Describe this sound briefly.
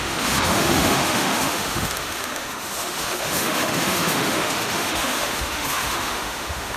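Small lake waves washing up onto a pebble beach.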